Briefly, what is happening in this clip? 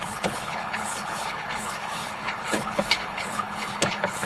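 Sewer inspection camera push cable being fed down the drain line.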